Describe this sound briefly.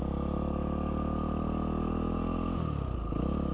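Yamaha WR450F's single-cylinder four-stroke engine running steadily at low revs as the dirt bike rides slowly.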